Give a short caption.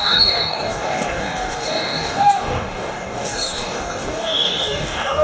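Wrestling hall ambience: scattered shouting voices from around the hall, with short high squeaks and soft thuds from wrestling shoes on the mats.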